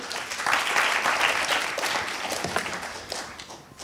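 Audience applauding, starting at once, strongest over the first two seconds and fading away toward the end.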